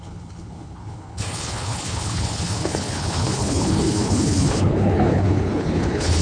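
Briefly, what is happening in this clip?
Aerosol brake cleaner spraying onto a brake rotor, hissing.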